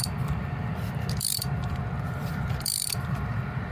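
Socket ratchet wrench clicking in three short runs about a second and a half apart, its back-strokes while tightening a new coolant temperature sensor into the engine.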